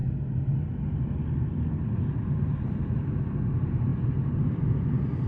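Car cabin noise while driving: a steady low rumble of engine and tyres on the road, heard from inside the car.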